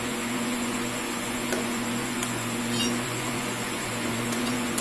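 Steady low hum of room noise, with a few faint clicks as the buttons of a FlySky FS-i6X radio-control transmitter are pressed to step through its menus.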